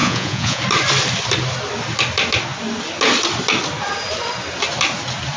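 Slotted metal spoon clinking and scraping against the side of a large metal cooking pot (degh) as steamed biryani rice is turned over when the dum is opened: irregular light knocks, several close together in the middle.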